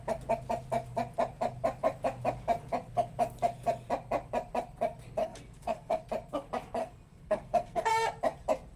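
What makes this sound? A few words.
chicken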